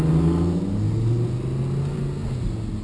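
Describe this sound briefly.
Audi R8's 5.2-litre V10 heard from inside the cabin, running at low speed.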